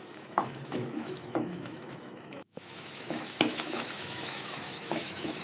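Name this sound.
frying food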